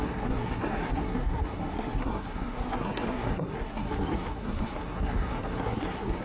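Electric mountain bike ridden fast along a dirt woodland trail: a steady rush of tyre noise over dirt and leaf litter and wind on the microphone, broken by scattered sharp clicks and knocks from the bike over the rough ground.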